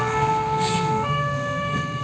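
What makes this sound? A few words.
siren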